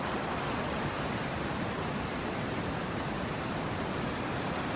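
Steady rush of flowing stream water, an even hiss with no change in level.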